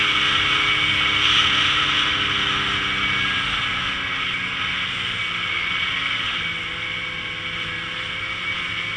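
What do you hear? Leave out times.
Ski-Doo Summit 850 E-TEC snowmobile's two-stroke twin engine running at steady riding revs.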